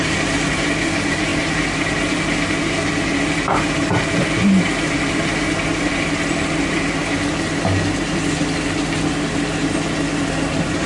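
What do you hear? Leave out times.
Potato curry sizzling steadily in a pot on the hob while being stirred with a wooden spoon.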